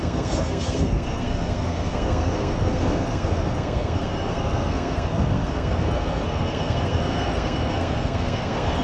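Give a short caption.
Semi truck's diesel engine and tyres giving a deep, steady rumble as the tractor-trailer inches through a tight corrugated-steel tunnel, with a faint thin whine running over it.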